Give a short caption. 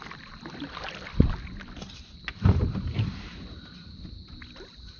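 A canoe being paddled: paddle strokes dipping and splashing, with knocks of the paddle against the hull, over a steady high-pitched hum.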